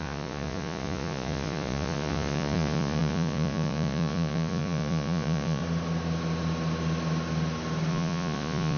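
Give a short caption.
Light airplane's engine and propeller droning steadily in the cabin, with an even pulsing beat and a faint high whine.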